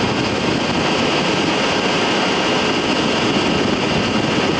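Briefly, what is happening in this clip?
Microlight aircraft in flight: its engine and propeller run at a steady cruise setting, heard as an even, unbroken noise with a faint steady whine on top.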